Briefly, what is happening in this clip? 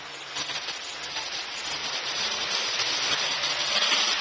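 Side-by-side UTV wading through a flowing creek: rushing and splashing water over a low engine hum.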